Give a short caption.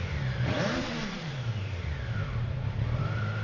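Triumph Tiger Sport 660's 660cc inline three-cylinder engine idling.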